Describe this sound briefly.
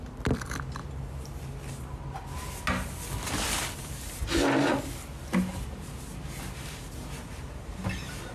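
Handling noise from a phone being moved about and propped up: scattered knocks and rubbing.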